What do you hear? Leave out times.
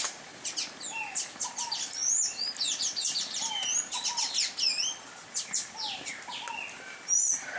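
Small songbirds chirping: many short, high-pitched chirps in quick, irregular runs.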